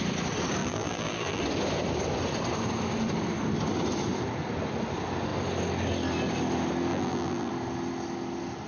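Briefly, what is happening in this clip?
Heavy road traffic passing: truck and bus engines droning over tyre noise.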